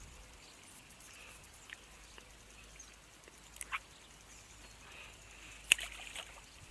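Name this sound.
animal calls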